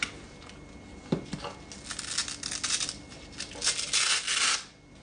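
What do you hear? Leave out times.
Handling noises from a cordless drill fitted with a foam cleaning pad.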